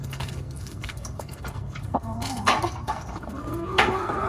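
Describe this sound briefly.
A small flock of hens clucking and calling as they feed, with scattered sharp pecking taps.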